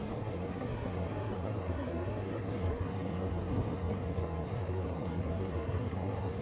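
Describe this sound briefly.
A Cummins ISL9 diesel engine in a 2011 NABI 40-foot transit bus, heard from on board, running with a steady, even drone that holds one pitch throughout.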